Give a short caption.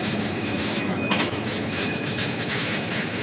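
CNC fiber laser cutting machine cutting a steel sheet: a steady hiss from the assist-gas jet at the cutting head, with a thin high whine running under it and some crackle.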